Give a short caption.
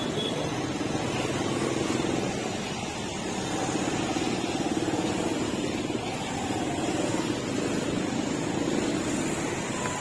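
Busy street ambience with motorbike and car traffic running in a steady din.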